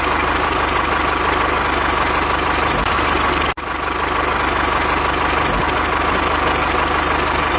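Steady tractor-engine running sound with an even low pulsing, dropping out for a moment about three and a half seconds in.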